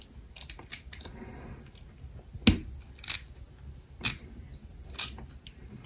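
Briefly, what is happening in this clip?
Scattered sharp metal clicks and faint scraping as a tool works at a small brass padlock, prying at its retaining clip without a proper clip remover to take the lock apart.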